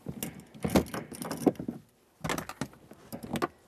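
A 19 mm metal wrench clicking and clinking on the rear shock absorber's upper mounting nut as it is tightened, in two runs of quick strokes with a short pause between.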